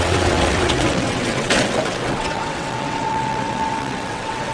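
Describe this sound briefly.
Water splashing and pouring over salmon in a hatchery's metal sorting bin, against running machinery.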